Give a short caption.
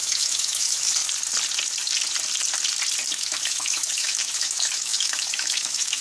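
Battered cauliflower florets deep-frying in hot oil.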